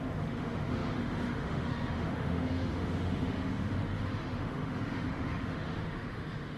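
A steady low rumble throughout, with motor oil being poured from a plastic jug into a funnel made from a cut-off plastic water bottle.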